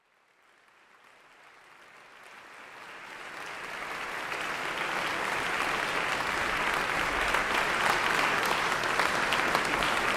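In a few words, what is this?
audience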